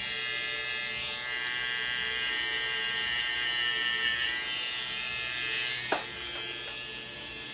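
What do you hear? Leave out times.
Electric tattoo machine running with a steady buzz, with two sharp clicks in the later part.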